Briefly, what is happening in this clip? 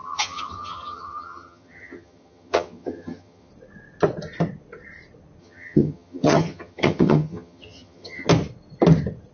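Irregular knocks and clicks of a plastic cover and wiring harness being handled against the bare inner panel of an Audi A4 B8 rear door, as the cable is fed through its rubber grommet.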